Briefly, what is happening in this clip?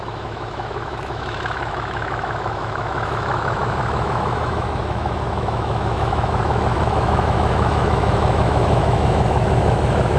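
BR Class 37 diesel locomotive 37264 approaching, its English Electric engine growing steadily louder as it nears.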